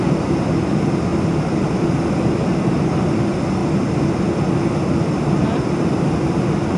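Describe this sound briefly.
Steady cabin noise of a Boeing 747-400 climbing after takeoff: its Pratt & Whitney PW4056 turbofans and the rush of air, heard from a window seat inside the cabin as an even low roar with no change in level.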